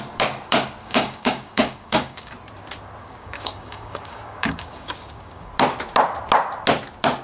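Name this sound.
hammer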